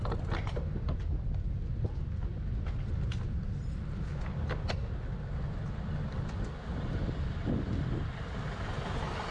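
Wind buffeting the microphone of a bicycle-mounted camera while riding: a steady low rumble with occasional sharp clicks, and a rising hiss near the end.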